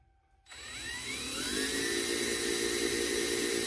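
DeWalt DCD771 cordless drill boring a pilot hole into oak. The motor starts under a second in, its whine rising in pitch as it comes up to speed, then runs steadily.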